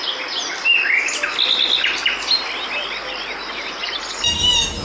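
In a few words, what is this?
bird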